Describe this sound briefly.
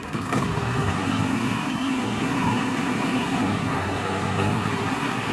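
Farmtrac 45 tractor's diesel engine working hard while pulling a loaded trolley out of a muddy pit.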